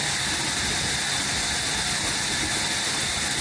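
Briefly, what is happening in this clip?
Large sawmill band saw running and ripping jackfruit-wood planks.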